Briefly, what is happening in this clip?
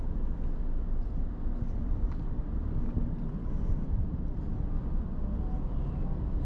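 Wind buffeting the microphone on a ship's open deck at sea: a steady, deep rush with no break.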